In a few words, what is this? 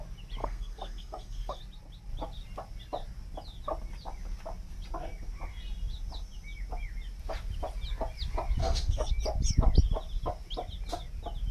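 chicken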